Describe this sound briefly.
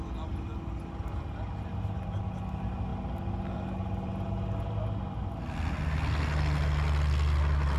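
An engine running steadily, with voices in the background.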